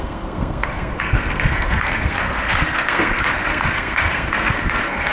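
Audience applauding in a large hall, a steady crackle of many hands clapping.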